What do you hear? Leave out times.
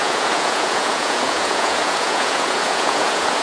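Heavy downpour: rain falling in a steady, even hiss, heard from under a palm-thatch roof.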